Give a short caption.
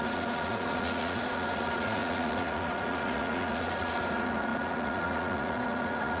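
Cincinnati Milacron 220-8 centerless grinder running, its grinding wheel spinning while the spindle reciprocator moves it slowly back and forth: a steady machine hum with several steady whining tones.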